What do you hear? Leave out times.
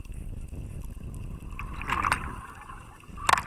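Underwater recording in a strong current: a steady low rush of water against the camera.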